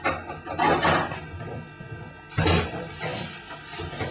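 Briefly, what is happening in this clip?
Knocks and clatters of a kitchen unit's door and its contents being handled.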